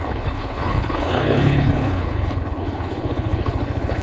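Motorcycle engine running, its revs swelling briefly about one and a half seconds in, then settling into a steady, evenly pulsing run.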